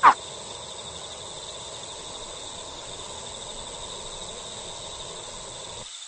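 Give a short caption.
Outdoor evening ambience: a steady high insect chorus.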